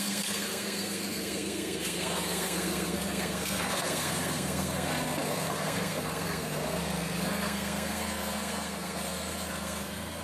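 A small hatchback car drives through a flooded road, its engine running and its tyres swishing through the standing water as it passes, loudest about midway, with one sharp knock just past the middle.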